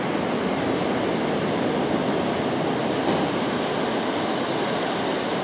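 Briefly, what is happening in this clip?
Ocean surf breaking and washing up a sandy beach: a steady rushing noise.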